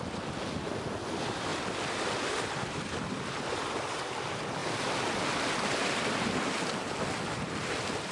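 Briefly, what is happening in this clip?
Water rushing along the hull of a sailing yacht under way, with wind buffeting the microphone; the noise swells and eases gently.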